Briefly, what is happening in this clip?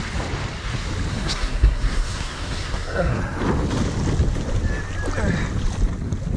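Wind buffeting the microphone with water slapping and splashing against a windsurf board as it sails through chop.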